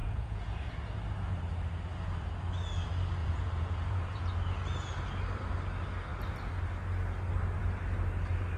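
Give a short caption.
Spring woodland bird chorus: scattered short, high bird calls and chirps from several birds, over a steady low rumble.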